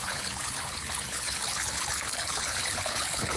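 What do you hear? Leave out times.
Water trickling and splashing over a Nevada Dome Rock boulder fountain, a steady running-water sound that grows gradually louder.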